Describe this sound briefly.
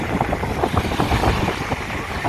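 Small sea waves breaking and washing up a sandy, shingly shore, with wind buffeting the microphone.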